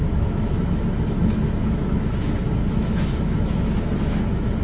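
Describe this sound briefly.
Mercedes-Benz Citaro articulated bus idling at a stop: a steady low diesel engine rumble.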